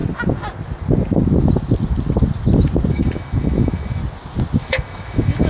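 Wind buffeting the microphone in gusts, with dry tall grass rustling.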